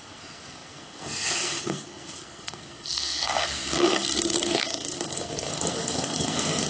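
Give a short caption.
Small battery-powered toy bots running on carpet.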